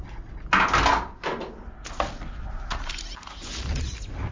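Plastic toy guns knocking and clattering against each other as one is pulled out of a heaped pile and handled, with the loudest clatter about a second in.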